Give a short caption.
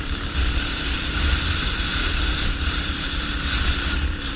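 Sport ATV engine running under the rider as the quad rides over sand dunes, heard from the rider's helmet with wind rush over the microphone.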